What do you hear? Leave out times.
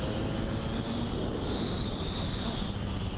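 BMW F800GS parallel-twin engine accelerating hard through several gears, its pitch climbing and dropping back at each upshift, through a pipe-only exhaust.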